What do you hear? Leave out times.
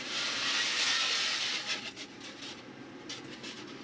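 Rigid foam insulation board being handled and pushed into a wooden frame.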